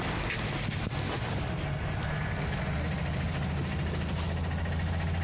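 Scania OmniLink CL94UB city bus's diesel engine running steadily, a low drone heard from inside the passenger cabin.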